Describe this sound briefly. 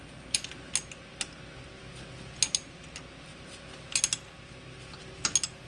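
An 8 mm wrench backing out the cross-pin retaining bolt in the differential carrier of a Chrysler 8 1/4 rear axle.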